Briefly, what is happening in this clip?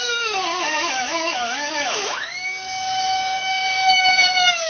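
Pneumatic die grinder with a small cutting disc spinning at high speed: a high whine whose pitch sags and recovers repeatedly as the disc bites into and comes off the rim of a steel tin can, cutting away its lip.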